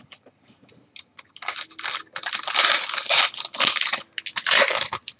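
Trading card pack wrapper being torn open and crinkled by hand, a few light clicks first, then a run of crackly tearing and rustling with several louder surges.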